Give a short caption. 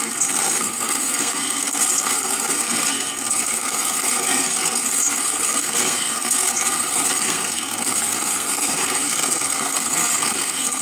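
Super 8 film projector or transfer machine running.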